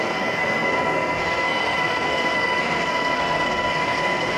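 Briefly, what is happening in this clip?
Aircraft engine noise heard from inside the cabin.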